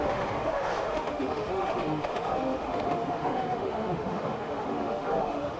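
Indistinct chatter of several people talking at once, with a few faint clicks.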